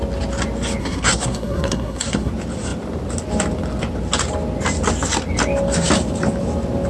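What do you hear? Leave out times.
Stiff green paper of a glued box being handled and pressed flat by fingers.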